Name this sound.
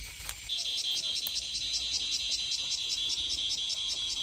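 insects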